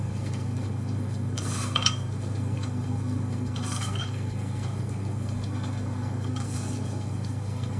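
A few faint clicks and light rattles as chopped walnuts are scattered by hand from a small bowl onto raw minced meat and foil, over a steady low hum.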